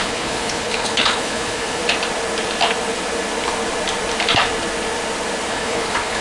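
Scattered computer mouse clicks and keyboard key presses, about a dozen short irregular clicks, over a steady faint hiss and hum. They are the sound of code being selected, copied and pasted between editors.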